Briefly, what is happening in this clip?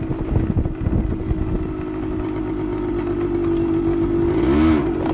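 Suzuki TSR trail motorcycle's engine running while riding a dirt track.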